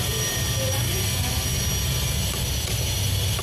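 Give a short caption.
A few sharp clicks and taps as a laptop's copper heat-pipe cooler and its screws are handled.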